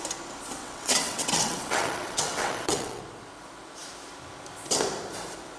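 Stainless-steel pressure cooker lid being closed and locked: a series of about six sharp metallic clanks and clicks as the lid seats and the handles are pushed together, the loudest a little after four and a half seconds in.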